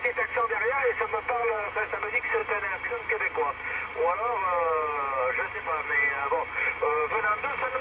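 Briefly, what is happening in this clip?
A man's voice received on a President Lincoln II CB radio in lower sideband, coming from the set's speaker. It is cut to a narrow middle band of pitch, thin like a telephone, over a steady low hum.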